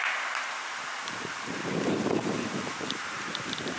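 Two sharp knocks in the first second, then wind buffeting the camera microphone from about one and a half seconds in.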